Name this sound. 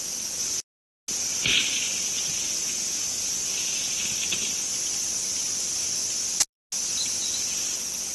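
insects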